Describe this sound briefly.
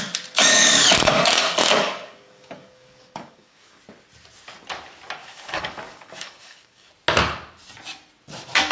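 Cordless drill-driver driving screws into a wooden workbench frame.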